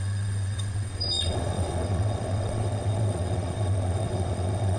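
Potter's wheel running with a steady low hum, joined about a second in by the wet rubbing of hands squeezing a spinning clay pot, with a brief high squeak as it starts.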